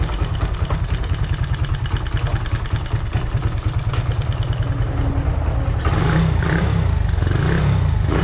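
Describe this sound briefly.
Honda XRM 125 motorcycle's single-cylinder four-stroke engine, fitted with a 57mm big-bore kit, running on a road test.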